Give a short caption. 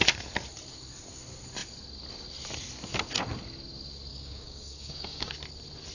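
Steady, high-pitched chorus of insects chirring, with scattered clicks and knocks of objects being handled.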